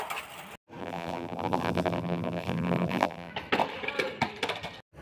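Skateboard on rough concrete: a steady rolling noise from the wheels, then several sharp clacks as the board is popped, flipped and slapped down on the ground. Two brief silent gaps break it up.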